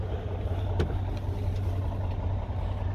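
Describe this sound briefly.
A truck engine idling steadily, a low even hum.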